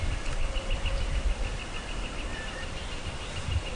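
Woodland ambience: a steady, fast, evenly pulsed high trill runs throughout, with a few faint short whistled notes and a low rumble underneath.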